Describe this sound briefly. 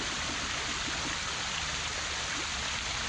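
Tiered fountain's water spilling from its bowl and splashing into the basin below: a steady, even splashing that does not change.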